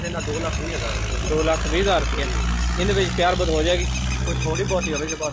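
An engine running with a low, steady drone under a man's voice. It grows stronger about half a second in and fades near the end.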